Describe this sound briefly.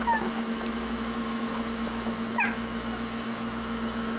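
Domestic cat chattering at a bird it sees through a window.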